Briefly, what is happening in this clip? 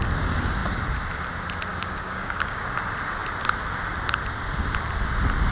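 Rain and wind noise on a bicycle helmet camera.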